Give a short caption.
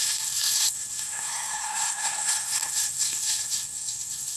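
Fern stems and dry grass rustling and snapping as fronds are picked by hand.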